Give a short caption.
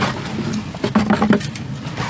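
Gear being handled in a wooden crate: a waxed canvas bag with leather straps and metal buckles is lifted out, with scattered clinks of metal fittings, canvas rustling and knocks against the wood.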